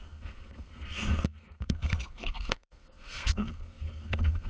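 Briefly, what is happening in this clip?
Close handling noise as kayak gear is moved on a gravel bar: fabric and gear rubbing and scraping against the camera, with sharp knocks and low thuds.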